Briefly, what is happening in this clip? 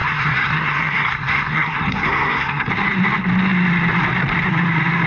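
Radio-controlled monster truck's motor running hard as it drives, its pitch rising and falling with the throttle, heard from a camera mounted on the truck.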